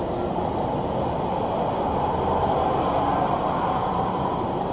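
A TransJakarta city bus running close by at the platform, a steady low rumble of engine and road noise that slowly grows louder.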